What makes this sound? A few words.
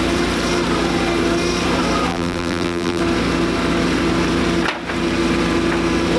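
engine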